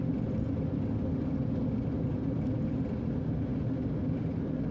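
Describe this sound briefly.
A car's engine and tyres on the road, heard inside the cabin while driving at steady speed: a constant low drone with a steady hum, unchanging throughout.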